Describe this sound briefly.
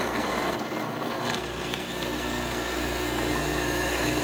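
Drill press running, its twist bit boring a dowel hole into a hardwood chair rocker.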